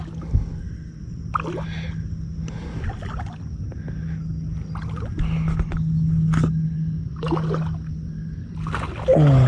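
Stream water gurgling and sloshing against a kayak hull under a steady low hum, with scattered short rustles and knocks from handling a spinning rod and reel, including a sharp click about two-thirds through. A louder, lower burst comes near the end.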